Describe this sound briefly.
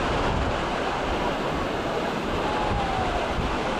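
Small sea waves washing and breaking on a sandy shore, a steady rushing surf, with wind buffeting the microphone in uneven low rumbles.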